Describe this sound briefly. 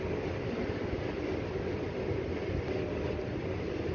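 Steady low rumbling background noise with no distinct knocks, clicks or tones.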